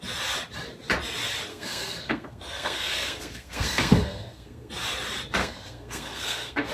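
Hard, rapid breathing from exertion during burpees: noisy, gasping breaths one after another. There is a heavy thud twice, about four and a half seconds apart, each time the body drops to the gym floor.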